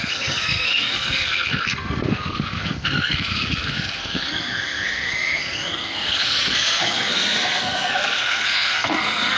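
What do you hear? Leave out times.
Traxxas Summit RC truck's Turnigy 2400KV brushless motor and drivetrain whining high, the pitch rising and falling as the throttle is worked, with a few sharp knocks from the truck hitting the ground.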